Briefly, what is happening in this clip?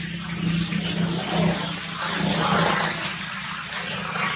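Dry leaf litter rustling and crackling as monkeys scuffle on the ground.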